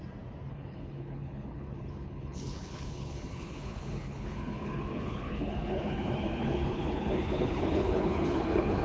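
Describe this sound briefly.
Sydney Trains Tangara double-deck electric train running into the station.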